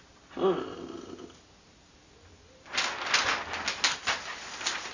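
A large sheet of tissue paper crinkling and rustling as it is gathered up and folded, over the last two seconds or so. Before it, about half a second in, a short wordless vocal sound.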